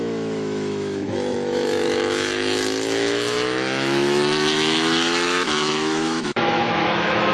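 MotoGP racing motorcycle engine running at high revs, its pitch sagging and then climbing again over a few seconds, with abrupt breaks where it jumps to a different engine note.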